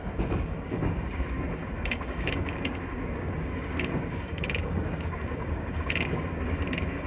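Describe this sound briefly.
Keisei 3000 series electric train running at speed, heard from inside at the front behind the driver's cab: a steady low rumble of wheels on rail.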